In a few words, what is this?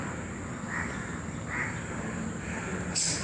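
crow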